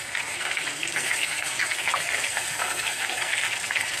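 Hot cooking oil sizzling and crackling steadily in a frying pan, with a dense patter of small pops.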